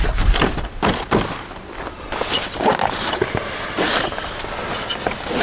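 Irregular knocks and scuffs, a handful spread over several seconds with the sharpest about a second in: footsteps and folding camp furniture being moved about while camp is set up.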